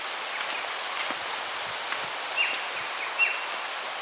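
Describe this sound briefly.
Outdoor bushland ambience: a steady hiss of wind in leaves or distant water.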